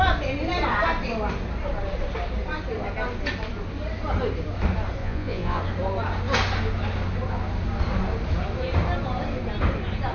Su'ao Township, Yilan County - walking in the Market
Vegetable market next to the port, Zoom H4n+ Soundman OKM II